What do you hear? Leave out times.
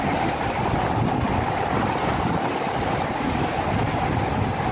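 Sea waves breaking on a beach: a steady wash of surf.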